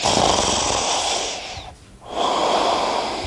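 A person breathing loudly: two long, noisy breaths of about two seconds each, with a short pause between them.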